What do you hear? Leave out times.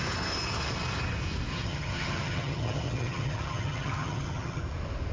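Boeing 737-300's CFM56 turbofans at takeoff power as the jet rolls, lifts off and climbs away.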